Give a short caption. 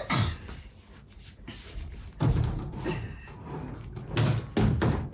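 A Pomeranian puppy playing tug with a piece of cloth.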